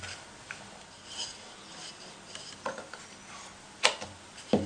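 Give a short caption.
Wooden rolling pin rolling out chapathi dough on a round wooden rolling board.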